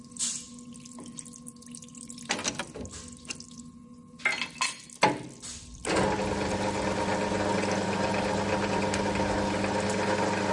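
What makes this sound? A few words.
lathe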